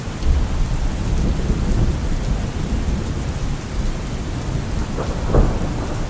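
Steady rain with a deep rumble of thunder that swells up about half a second in and rolls on.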